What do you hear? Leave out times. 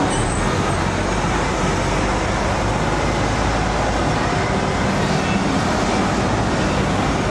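Busy city street traffic: a steady din of passing cars and taxis.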